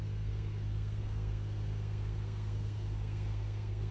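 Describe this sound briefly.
The engine of a self-propelled truck-washing machine running steadily under way, with a strong low hum.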